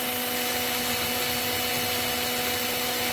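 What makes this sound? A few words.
drill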